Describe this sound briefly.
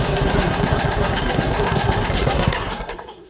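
Skid steer engine idling with an even, rhythmic firing, heard from inside the operator's cab.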